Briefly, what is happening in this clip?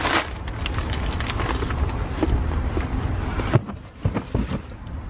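Steady low rumble of a car.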